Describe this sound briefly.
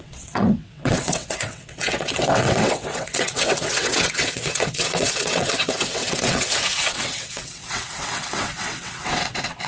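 A retail box of 2019 Topps Chrome Update baseball cards being torn open, and its foil card packs crinkling as they are pulled out and set down: irregular ripping and rustling with short pauses.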